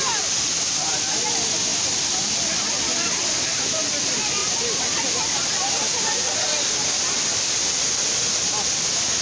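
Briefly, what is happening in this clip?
Waterfall pouring down a rock face: a steady rush of falling water, with people's voices faint over it.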